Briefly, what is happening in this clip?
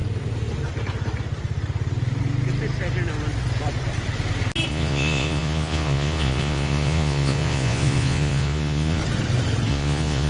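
The engine of the vehicle carrying the camera running steadily at low speed.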